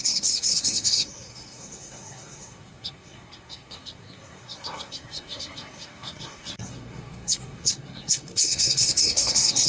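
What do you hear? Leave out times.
Female sogon (little spiderhunter) calling.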